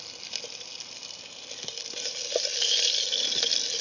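Raw sausages sizzling in hot olive oil in a small billy pot over a wood fire, the sizzle growing louder about halfway through, with a few soft pops.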